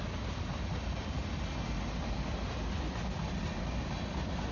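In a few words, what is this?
freight train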